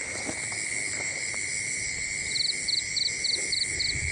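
Night insect chorus of crickets: a steady high drone throughout, with one nearby insect giving seven short chirps, about four a second, starting about two and a half seconds in.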